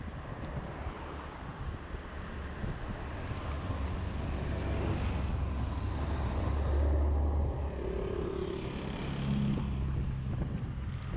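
Wind rushing over the microphone and road noise from a 20-inch folding e-bike being ridden, with a motor vehicle's engine hum swelling in the second half.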